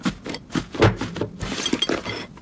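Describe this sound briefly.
Hands stretching, squeezing and pressing slime.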